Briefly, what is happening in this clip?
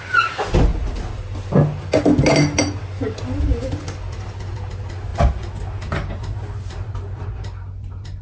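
Glassware and a plastic milk bottle handled and set down on a kitchen countertop: a string of separate knocks and clinks, some briefly ringing.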